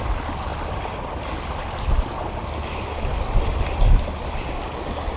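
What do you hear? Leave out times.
Steady rush of creek water flowing through a rock chute.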